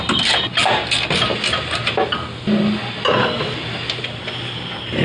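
Ratcheting box-end wrench clicking as it turns the upper strut mount nuts, with metal clinks, then a single sharp knock about three seconds in as the strut and coil spring assembly is worked free.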